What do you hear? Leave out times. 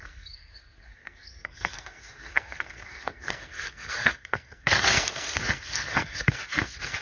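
Digging and scraping through soil, roots and leaf litter to uncover a wild bamboo shoot, with scattered knocks.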